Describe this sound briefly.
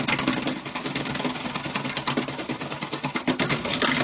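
Black-capped lory bathing in a water bowl.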